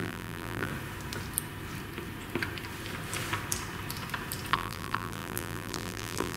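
Kitten eating: faint, irregular small clicks and smacks of chewing and licking, otherwise near silence.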